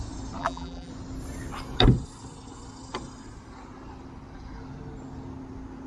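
Rear hatch of a Corvette C8 Stingray pulled down and shut, closing with one loud thud about one and a half seconds in, with a couple of small clicks, over a steady low hum.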